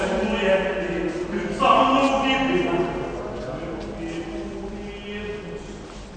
Helsinki, Finland - Temppeliaukio (Rock) Church